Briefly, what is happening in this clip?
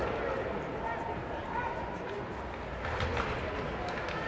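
Ice hockey game heard from the stands: steady crowd chatter, with sharp clacks of sticks and puck on the ice and boards.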